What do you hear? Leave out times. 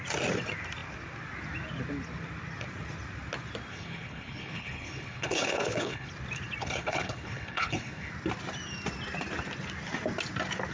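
Scattered short scrapes and crunches in dry, stony soil, from a shovel and feet working the ground.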